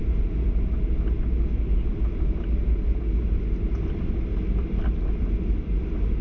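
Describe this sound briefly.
Cabin noise of a Boeing 737-800 rolling along the runway after landing: a loud, steady low rumble of the wheels and airframe, with the whine of its CFM56 engines slowly falling in pitch as they spool down.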